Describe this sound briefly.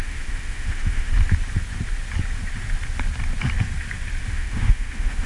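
Wind buffeting the microphone as a mountain bike rolls down a rough gravel and rock road, making a loud low rumble.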